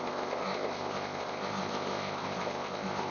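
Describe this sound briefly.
Hughes 369E (MD 500E) helicopter hovering low overhead: the steady whine of its Allison 250 turboshaft and the buzz of its five-bladed main rotor.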